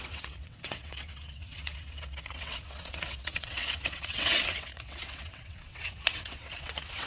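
Stiff pineapple leaves rustling and crinkling as hands work in among the plant to cut the fruit with scissors, with many small clicks and crackles and one louder rustle about halfway through.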